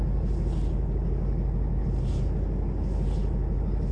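A boat engine running with a steady low hum, and a faint hissing swish recurring about once a second above it.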